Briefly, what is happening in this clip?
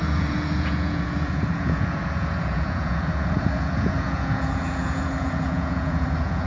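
Diesel freight locomotives running light through a rail yard, their engines rumbling and growing louder as they come closer.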